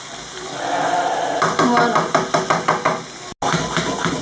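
A spatula knocks against a frying pan in a quick series of taps, about four or five a second, while skate wings sizzle in butter and oil. After a sudden cut, diced potatoes sizzle in a second pan.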